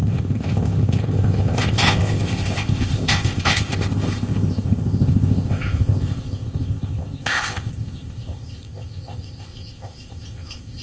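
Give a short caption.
Compressed-air blow gun blowing off small brush-cutter engine parts.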